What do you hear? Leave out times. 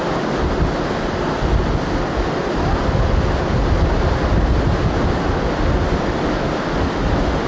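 Steady rush of wind and sea past a ferry under way, heard on deck, with wind buffeting the microphone in irregular gusts.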